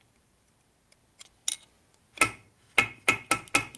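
About six sharp, ringing metal-on-metal taps in the second half, coming quicker near the end, as a steel rod is worked down the countershaft bore of a Harley-Davidson four-speed transmission case. The shaft is knocking against a thrust washer that is still overhanging and blocking it.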